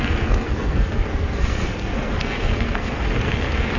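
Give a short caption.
Wind rushing over the microphone of a camera carried on a fast downhill ride: a steady loud noisy roar with a deep rumble underneath.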